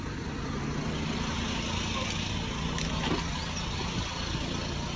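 A car door being opened: sharp latch clicks about three seconds in, over a steady low hum.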